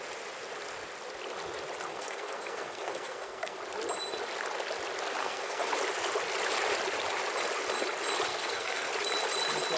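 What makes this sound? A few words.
river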